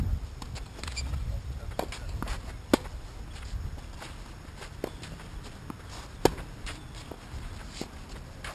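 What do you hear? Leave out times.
Tennis ball struck by rackets in a rally on a hard court.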